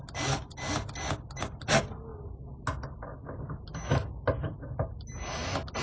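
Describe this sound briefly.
Cordless drill/driver running a mounting screw down.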